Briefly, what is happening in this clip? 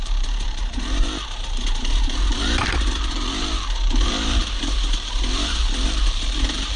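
Dirt bike engine running and revving up and down as the bike picks its way along a narrow trail, with a number of sharp knocks and slaps scattered through.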